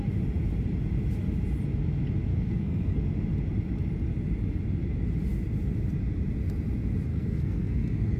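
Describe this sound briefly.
Steady cabin noise inside a Boeing 737-800 on approach through cloud: a constant low rumble of engines and rushing air, with a faint high steady tone above it.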